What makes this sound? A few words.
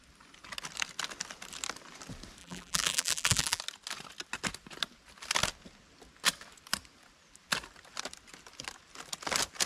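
hand saw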